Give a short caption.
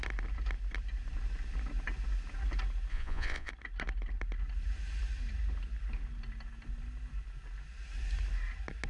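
A vehicle plowing snow with a front-mounted plow blade.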